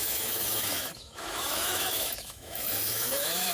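RC scale crawler truck's electric motor and gearbox whirring under throttle as it climbs a dirt slope, with a gritty mechanical grinding, in three bursts with short breaks between them.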